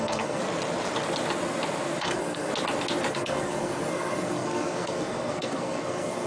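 Front-panel keypad buttons of a bench power-supply tester being pressed, a series of short sharp clicks: one loud click about one and a half seconds in, a quick run of about six right after, and two more a couple of seconds later.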